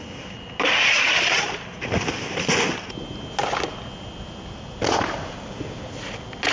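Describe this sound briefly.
Snowboard gear on hard-packed snow and metal: a few sharp knocks and clacks.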